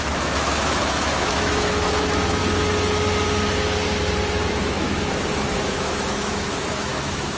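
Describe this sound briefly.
Kubota Dynamax Revo ER470 combine harvester running at close range as it cuts and threshes rice: a steady low engine hum under a loud, even rush of machinery noise.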